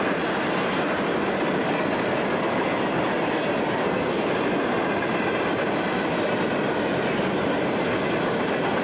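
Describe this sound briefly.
Steel wheels of a string of Norfolk Southern coal gondola cars rolling past on the rails, a loud, steady rumble and clatter.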